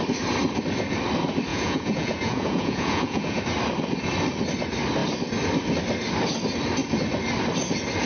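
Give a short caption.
Coaches of the Sri Ganganagar–Kota special train (02982) running past close by, with wheels clattering over the rail joints and occasional brief high wheel squeals.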